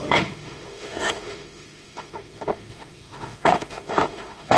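Plastic toy truck chassis and wheels clicking and knocking as they are handled and fitted together: three sharp knocks, one just after the start and two near the end, with softer ticks between.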